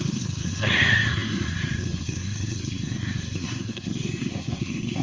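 Small ATV (quad bike) engine running steadily as the quad drives away along a dirt track, its low drone slowly fading.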